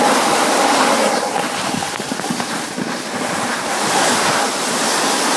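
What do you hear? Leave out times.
Steady rushing hiss of a snowboard sliding over snow, mixed with wind on the microphone.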